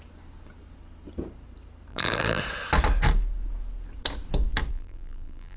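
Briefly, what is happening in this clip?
Close-up chewing and mouth noises of a person eating baked cheese potatoes, with scattered small clicks and a few louder knocks.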